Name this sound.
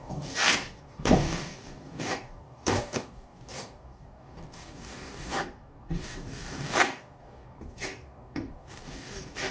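filling knife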